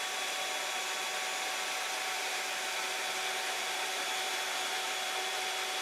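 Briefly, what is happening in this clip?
Wood router on a CNC machine running steadily at high speed, its bit cutting a glued-up wood blank into a wheel pattern, with a steady whine over the cutting noise. The first part is a roughing pass with a worn bit.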